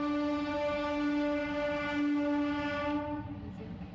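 Train horn sounding one long, steady blast on a single pitch, cutting off a little over three seconds in, with a low rumble underneath.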